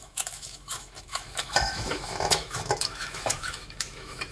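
Crunching and chewing of a freshly fried potato chip, a dense run of irregular crisp cracks.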